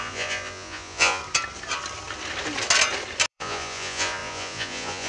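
Metal shovel scraping and knocking against the stones and gritty earth of a pachamanca earth oven, in a series of uneven scrapes.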